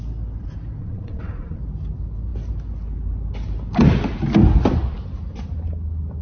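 Rear door of a Citroen C4 Grand Picasso being opened by its outside handle: two sharp clunks about half a second apart as the handle is pulled and the latch lets go.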